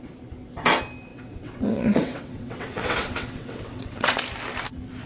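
Objects being handled at a desk: a short, hard clack with a brief ring about a second in, then several bursts of rustling.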